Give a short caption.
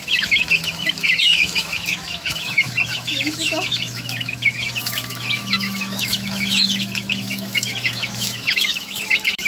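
A cage full of young chicks peeping and chirping continuously, many short high calls overlapping one another.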